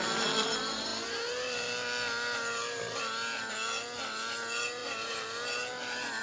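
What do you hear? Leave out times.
MSH Protos 700 Nitro RC helicopter's glow (nitro) engine and rotor in flight: a strong, steady engine note with many overtones.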